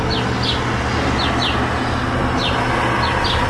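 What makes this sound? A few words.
turboprop aircraft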